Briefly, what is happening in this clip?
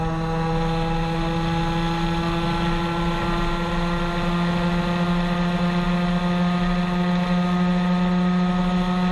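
Aprilia RS 50's 50 cc two-stroke single-cylinder engine running under way at a steady high pitch, heard from the rider's seat.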